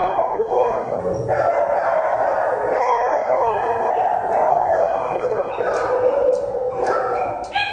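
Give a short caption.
Many dogs barking and yipping at once in a shelter kennel block: a loud, near-continuous din with brief lulls.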